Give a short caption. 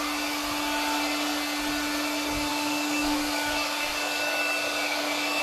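Electric hot-air blower running steadily: an even rushing airflow with a constant hum underneath.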